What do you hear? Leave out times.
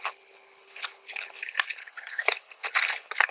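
Large cardboard shipping box being opened: packing tape cut with a utility knife and the flaps pulled back, giving a run of irregular crackles, rustles and scrapes of cardboard.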